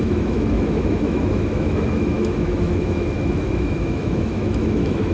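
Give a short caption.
Steady machine hum with a faint high-pitched whine, even in level throughout.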